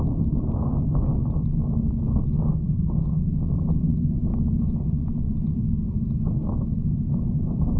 lake Kertuoja, Lithuania, paracord drone
20 meters long paracord between the trees .contact microphones capturing the drone